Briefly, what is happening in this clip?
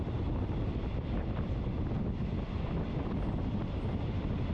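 Steady rolling rumble of a moving passenger train, its wheels running on the rails, with occasional faint clicks.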